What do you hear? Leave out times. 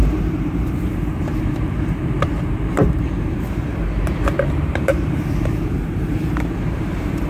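Steady low background rumble, with a handful of light clicks and knocks from the plastic magnetic window cleaner being handled against the glass.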